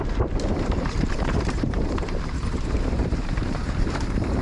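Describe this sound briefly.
Enduro dirt bike being ridden along a trail, its engine running steadily under a heavy rumble of wind noise on the microphone.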